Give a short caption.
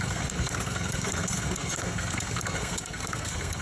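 Small vertical single-cylinder hit-and-miss engine, a 1½ HP Rawleigh-Schryer, running with a fast, steady mechanical clatter.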